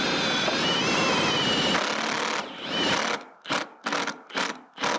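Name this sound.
power driver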